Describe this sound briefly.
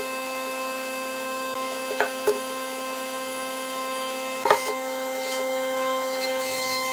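A flat wooden stick scraping and spreading glue across the sawn faces of log slices in short rubbing strokes. A few sharp knocks sound later on as the slices are set and tapped into a stack. A steady pitched hum runs underneath.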